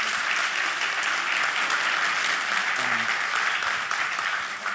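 Audience applauding at the close of a talk, a dense steady clapping that begins to die away near the end.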